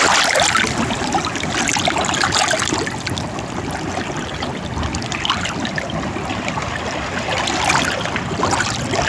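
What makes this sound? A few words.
water lapping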